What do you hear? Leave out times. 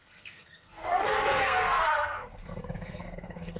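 African elephant trumpeting.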